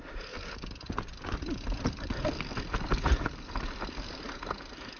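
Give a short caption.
Mountain bike riding over rough, technical trail: tyres over rocks and roots.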